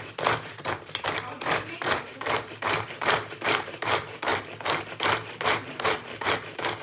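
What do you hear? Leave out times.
Hand-powered vegetable chopper being worked over and over.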